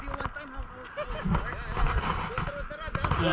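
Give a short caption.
Indistinct voices of people talking over steady outdoor background noise.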